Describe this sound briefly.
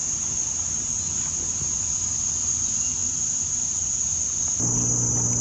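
Steady high-pitched chorus of insects droning without a break in swamp forest.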